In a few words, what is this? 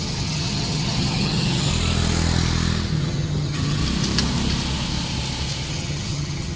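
engine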